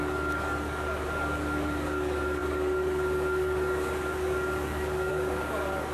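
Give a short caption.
Plastic pipe extrusion line running in a factory hall: a steady machinery hum made of several constant tones over a low drone.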